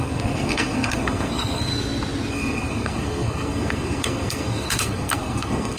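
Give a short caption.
Plastic clicks and taps from a portable Bluetooth speaker's casing and cover being handled and fitted back together: a few faint clicks.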